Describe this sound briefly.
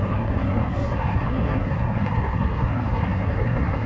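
Running noise inside a JR Hokkaido 721 series 4000-subseries electric motor car with Toshiba GTO inverter drive, under way between stations: a steady rumble of wheels on rail with a few constant tones over it.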